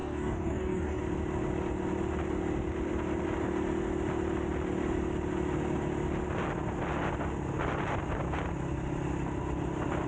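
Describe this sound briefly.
Rusi KRY 200cc dirt bike's engine running steadily while the bike rides along at a cruising pace.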